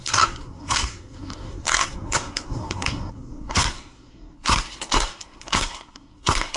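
Gas blowback airsoft rifle fired semi-automatically: about a dozen single sharp shots at irregular spacing, each with the snap of the bolt cycling.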